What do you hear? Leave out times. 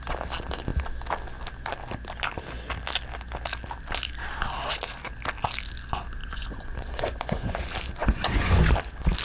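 Eating sounds: chewing and mouth smacking, with wet squishes of fingers mixing rice and gravy on the plate.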